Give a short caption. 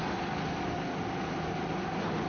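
Racing kart engine heard onboard, running hard with the revs rising and falling through the corners over rushing wind noise.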